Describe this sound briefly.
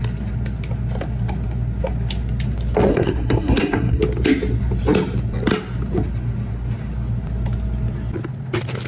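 Hands handling plastic food containers and packaging while frozen diced vegetables are tipped from a plastic bag into a plastic tub.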